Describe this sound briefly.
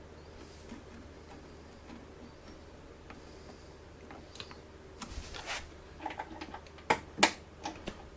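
Scattered small metallic clicks and taps of a screwdriver and wire connectors being worked at a scooter's rectifier and battery wiring.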